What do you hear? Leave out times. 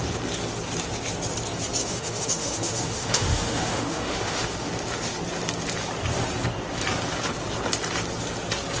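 Hands crushing and crumbling clumps of reformed gym chalk into powder: a continuous crunching and rubbing, thick with fine crackles, with a couple of soft thuds.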